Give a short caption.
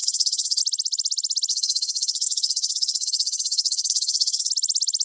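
Belalang raja (king grasshopper) stridulating: a loud, high-pitched, unbroken buzzing trill, very fast and dense, holding steady throughout.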